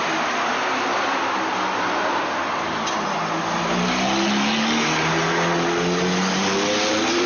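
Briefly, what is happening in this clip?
Ferrari sports car engines running and revving as the cars drive past one after another.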